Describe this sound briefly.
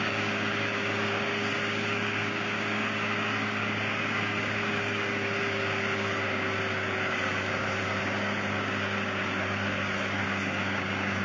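New Holland T7050 tractor's six-cylinder diesel engine running steadily under load as it pulls a Kaweco Thorium 45 loader wagon, with a constant rushing noise from the wagon's pickup and rotor taking in the grass swath.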